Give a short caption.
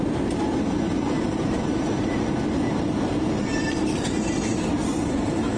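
Steady cabin noise of an Airbus A320-200 on approach, heard inside the cabin beside the wing: an even engine-and-airflow rumble with no change in level.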